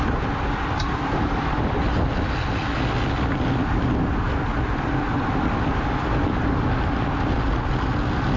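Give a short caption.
Steady, loud wind noise on a road bike's action-camera microphone at about 35 to 43 km/h, mixed with the rumble of tyres on the road.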